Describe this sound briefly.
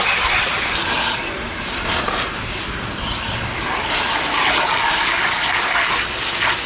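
Garden hose spray nozzle jetting water onto a disassembled window air conditioner's coils and housing, rinsing off the bleach-and-soap cleaner. It is a steady loud hiss that wavers in level as the spray moves.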